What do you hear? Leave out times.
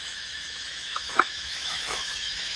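Crinkling and crackling of a plastic bag as an earth auger's engine unit is lifted out of it. Under it, a steady insect chorus fades in.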